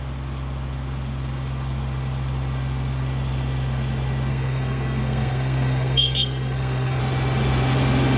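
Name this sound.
tractor engine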